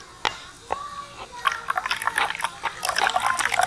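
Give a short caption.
Blended orange juice trickling and splashing through a plastic mesh sieve into an aluminium pot, with a spoon scraping and stirring the pulp against the mesh in many small ticks.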